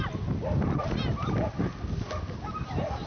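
Small dog barking in sharp, high-pitched yaps while running an agility course, with a person calling out at the same time.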